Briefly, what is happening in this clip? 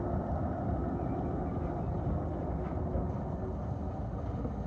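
A heavy truck's engine running as the truck drives slowly past over a rough, patched road surface.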